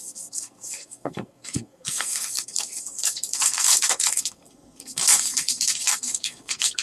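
Trading-card pack wrapper being torn open and crinkled by hand: a run of crackling rustle starting about one and a half seconds in, a brief pause, then more crinkling near the end. Soft card-handling ticks come before it.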